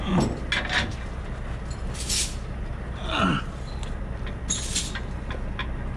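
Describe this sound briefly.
A heavy truck's diesel engine running steadily.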